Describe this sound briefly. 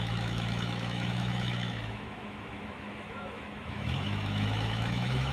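Engine-driven sawmill running through a trembesi log.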